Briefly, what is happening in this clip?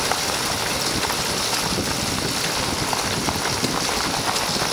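Steady rolling and crunching of a dog cart's wheels and running dogs' paws on a gravel trail at about 6 mph, with wind on the microphone.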